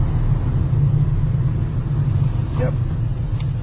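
A car's engine and road noise heard from inside the cabin while it is driven: a steady low rumble.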